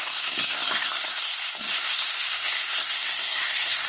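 Halved brinjals coated in salt and turmeric sizzling in hot oil in a kadai: a steady frying hiss.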